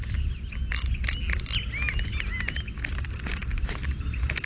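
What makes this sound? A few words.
animal calls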